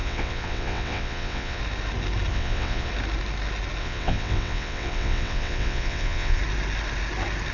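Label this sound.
frying food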